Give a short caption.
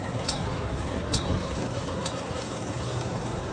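Knife filleting a flathead catfish: several short sharp clicks and ticks over a steady hiss of background noise.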